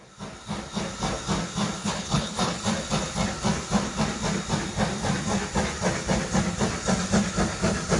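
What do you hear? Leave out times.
Recorded real steam train.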